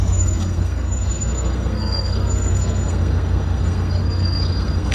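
Steady low rumble, with a few faint clicks and brief faint high tones.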